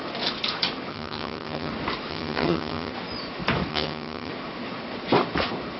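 German Shepherd puppy's claws clicking and scrabbling on a brick floor as it pounces after a laser dot: irregular scattered clicks and light knocks, a few close together.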